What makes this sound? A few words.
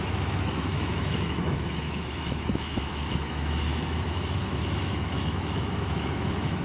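bulldozer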